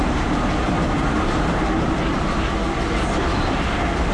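BMT AB Standard subway car running along the track: a steady rumble of wheels on rail with a steady hum underneath.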